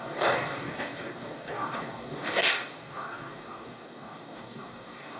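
Iron club striking a golf ball: one sharp crack about two and a half seconds in, the loudest sound here. A fainter, duller strike comes about half a second in, from another golfer on the range.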